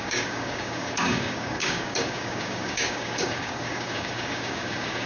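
A run of six sharp clicks and clunks, irregularly spaced over about three seconds, the second one loudest, over a faint steady hum.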